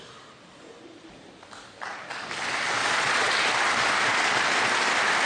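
Audience applauding a shot, setting in about one and a half seconds in, quickly swelling and then holding steady.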